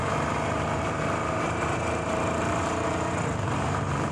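Motorcycle engine running steadily while the bike cruises along the road, with wind rushing over the microphone.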